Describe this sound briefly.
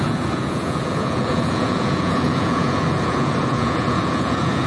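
Carpet-washing machinery running: a loud, steady motor noise without a break.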